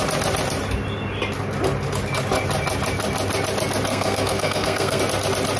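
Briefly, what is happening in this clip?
Usha sewing machine stitching fabric: a rapid, even clatter of stitches.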